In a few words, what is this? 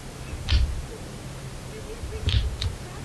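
diamond painting tool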